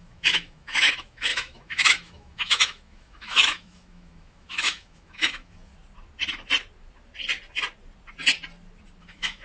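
A coarse abrading stone rasped in short strokes along the edge of a Wyoming tiger (oil) chert preform, about twenty quick scrapes at roughly two a second that stop near the end: grinding the edge to prepare striking platforms for flaking.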